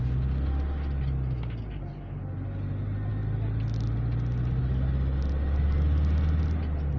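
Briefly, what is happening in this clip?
Minibus engine running under way, heard from inside the passenger cabin, with road noise. Its pitch drops a few times with gear changes.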